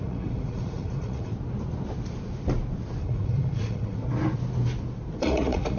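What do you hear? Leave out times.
Scattered knocks and clatters of a cordless angle grinder and its parts being handled and set down on a workbench, over a steady low hum.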